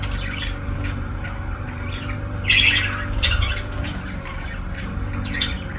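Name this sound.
budgie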